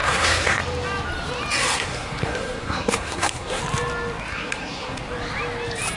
collab-20220510 ParcGuineueta Humans Nice
Urban Ambience Recording in collab with La Guineueta High School, Barcelona, April-May 2022. Using a Zoom H-1 Recorder.